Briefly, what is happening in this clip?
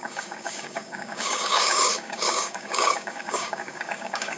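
Pot of noodle soup simmering on a tabletop gas burner, with scattered clicks of chopsticks and tableware against a bowl.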